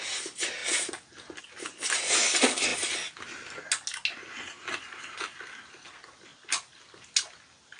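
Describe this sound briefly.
Two people eating rabokki up close: wet chewing, mouth smacks and slurping of ramen noodles and rice cakes.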